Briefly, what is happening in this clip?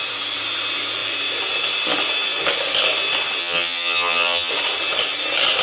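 Electric hand mixer running steadily at speed, beating eggs in a bowl until smooth, with occasional clicks.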